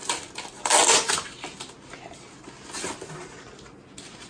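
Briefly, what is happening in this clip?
Packaging being handled.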